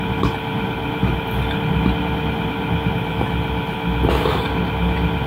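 Steady low hum with a faint rumble, room tone of a small room. There is a soft click just under half a second in and another about four seconds in.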